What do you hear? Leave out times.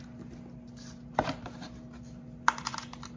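Apple Vision Pro side straps being handled and pushed into the sides of the headset: a scatter of sharp little plastic-and-metal clicks and taps.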